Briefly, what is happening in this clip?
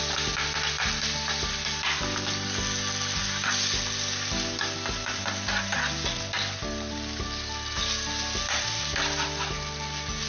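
Garlic and spring onions sizzle in oil in a nonstick frying pan while a metal spatula scrapes and taps against the pan.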